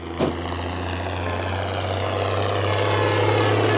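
Diesel tractor engine pulling a loaded trailer, running at a steady pitch and growing gradually louder as it approaches. There is a brief click about half a second in.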